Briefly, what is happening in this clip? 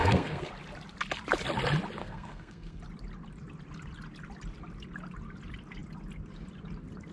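Canoe paddle strokes.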